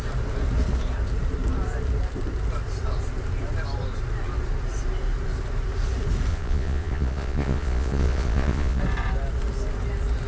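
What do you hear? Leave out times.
Steady low rumble of a moving passenger train heard from inside the car, wheels running on the rails, with a steady mid-pitched hum over it.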